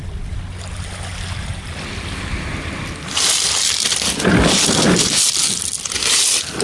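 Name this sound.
kayak scraping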